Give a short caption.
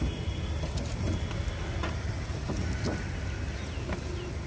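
Beaten egg sizzling on a large flat iron griddle (tawa): a hiss loudest just after the egg is poured, settling into a steady frying sizzle.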